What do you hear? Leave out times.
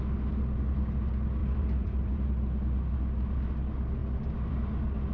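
MAN TGX truck cruising at steady speed, heard from inside the cab: a continuous deep diesel engine drone with road and tyre rumble, unchanging throughout.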